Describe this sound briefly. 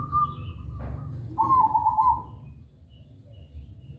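Caged zebra dove (perkutut) singing.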